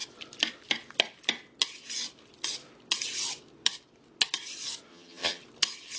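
Metal spoon stirring a wet mix of diced tomatoes, olives, red onion and lime juice in a plastic mixing bowl: repeated swishes, about one or two a second, with sharp clicks as the spoon hits the bowl.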